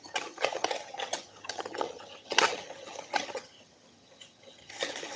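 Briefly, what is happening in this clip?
Degus moving about in their cage, making irregular crunching, rustling and clicking sounds in short bursts with pauses.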